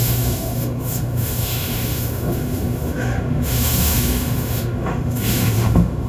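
Hands rubbing and pressing a strip of wall mesh into fresh glue on the wall, a soft scratchy rustle that comes and goes, over a low steady hum. Two sharp knocks near the end.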